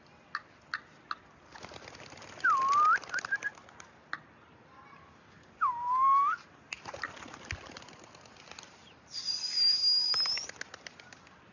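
A pigeon keeper whistling to rooftop pigeons: two short swooping whistles that dip and rise, then one higher, held whistle, with the flutter of wings as birds lift off. Three sharp clicks come just before the first whistle.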